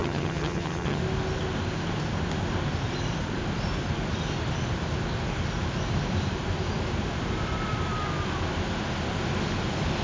cars driving on wet suburban street with ambience.